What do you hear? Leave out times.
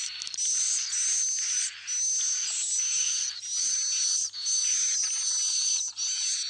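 Recorded swiftlet roosting lure call ('suara inap'), played to draw swiftlets to roost in a swiftlet house: dense high twittering chirps.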